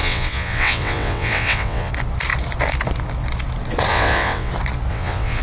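Trauma shears cutting through denim in short, irregular snips and crunches, with a longer rasp of blades and fabric about three and a half seconds in. It is slow, hard going through the thick cloth, tiring the hand.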